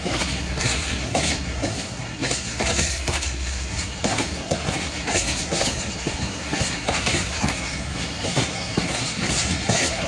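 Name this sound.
passenger train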